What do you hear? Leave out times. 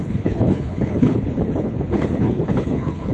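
Passenger train running along the track, heard from the side of a moving coach: a steady low rumble with irregular clacks of the wheels over rail joints and points.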